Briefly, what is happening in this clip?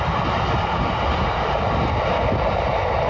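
Distant electric passenger train running along the line, a steady rail rumble.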